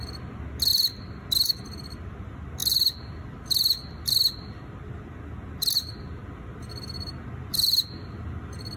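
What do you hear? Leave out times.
Male Teleogryllus field cricket chirping in an earthenware jar.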